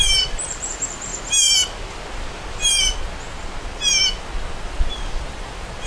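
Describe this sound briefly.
Wild birds calling.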